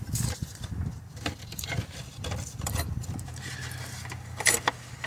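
Scattered light clicks and knocks of metal parts and tools being handled at the car battery as its hold-down bracket is taken off, with a faint low steady hum setting in about halfway.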